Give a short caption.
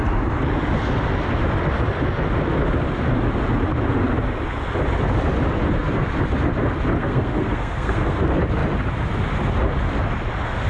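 Wind buffeting a board-mounted camera's microphone over water rushing and splashing around a stand-up paddleboard riding a small wave.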